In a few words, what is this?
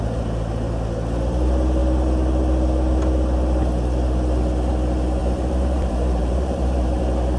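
skid steer engine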